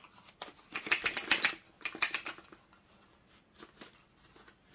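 Small sharp clicks and rattles of eyeshadow packaging being handled as the pots are taken out, in a quick run about a second in and a shorter burst just after two seconds.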